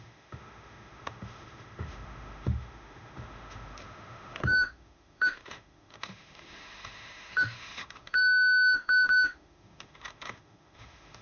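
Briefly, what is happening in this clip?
Sony WM-FX483 cassette Walkman beeping as its front buttons are pressed. About a dozen short, high beeps come at irregular intervals, one of them held longer, with small button clicks and handling between.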